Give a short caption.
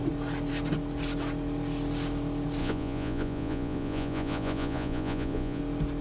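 A steady machine hum runs throughout, under the sounds of a cab floor being cleaned by hand.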